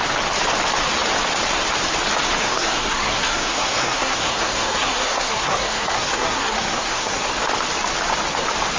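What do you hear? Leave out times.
Steady rain pattering on window glass: an even wash of drops with many small scattered ticks, holding level throughout.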